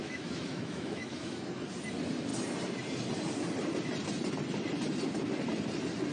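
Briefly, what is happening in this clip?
Double-stack container freight train rolling past: a steady rumble of steel wheels on rail, with clicking as the well cars' wheels cross rail joints.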